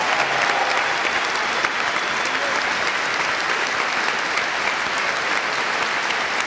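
A large crowd applauding steadily, the dense clapping easing off slightly as it goes on.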